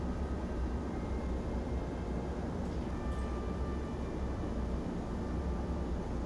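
Steady low rumbling background noise, even throughout, with a few faint thin tones passing in the first half.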